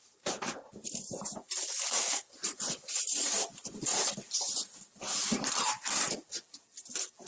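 Foam packing sheets rustling and scraping against a cardboard box as they are pulled away from it, a string of short irregular bursts starting about half a second in.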